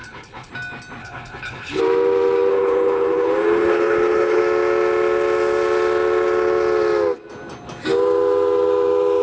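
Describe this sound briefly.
A 4-4-0 steam locomotive approaching, its rhythmic running sound growing steadily louder.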